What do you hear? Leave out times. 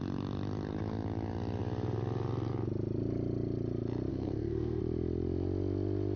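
Kawasaki KLX110R pit bike's small four-stroke single with a Big Gun EVO full exhaust, ridden under throttle: the engine note climbs and drops repeatedly as it is revved and shifted through the gears.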